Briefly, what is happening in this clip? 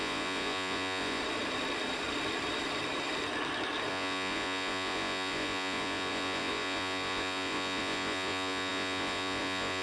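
Metal lathe running steadily, with gear whine and the hiss of a boring bar cutting inside a spinning metal part. The cut goes smoothly, without the chatter (resonance) of the previous boring bar.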